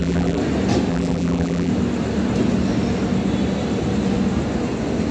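Indian Railways luggage, brake and generator car rolling slowly past close by as an express train arrives. Its diesel generator sets run with a steady hum over the rumble of wheels on rail, with one sharp click about half a second in.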